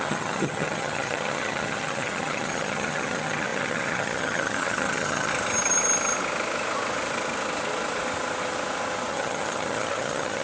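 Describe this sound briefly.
Motor vehicle engine running steadily at low speed.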